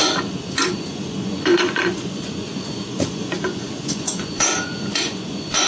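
Hammer blows on a handled top tool set on red-hot steel over a steel-plate anvil, driving the metal back while forging a leaf. About ten irregular metallic strikes, the last two loudest, some leaving a brief ring.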